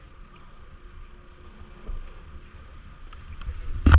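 Wind buffeting the microphone of a camera carried down a ski slope, a steady low rumble, with a quick cluster of loud knocks near the end.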